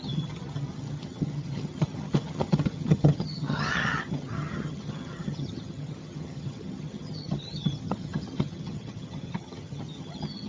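A plains zebra calling with a rasping bark in three short bursts about three and a half seconds in, among scattered soft thuds and a few faint high chirps.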